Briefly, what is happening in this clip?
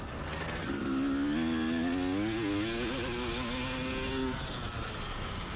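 1999 Honda CR250R's two-stroke single-cylinder engine revving up and down repeatedly.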